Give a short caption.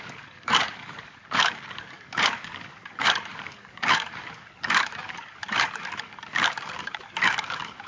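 Footfalls of a marching militia formation.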